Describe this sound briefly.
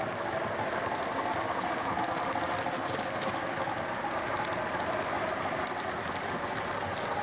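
Model railway passenger cars rolling past on the track: a steady rumble with rapid light clicking of the wheels over the rail joints.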